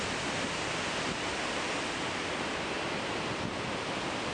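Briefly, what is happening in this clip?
Heavy surf breaking on black volcanic rocks and a beach, a steady wash of waves, with wind buffeting the microphone.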